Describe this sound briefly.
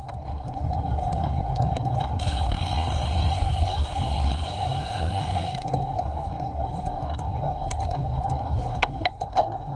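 Bicycle riding along a road, picked up by a GoPro on the bike: steady tyre and road rumble with wind noise, and a higher buzzing that comes and goes several times, plus a few clicks.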